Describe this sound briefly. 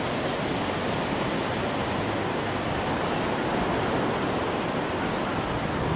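Ocean surf washing onto a sandy beach in a steady rush.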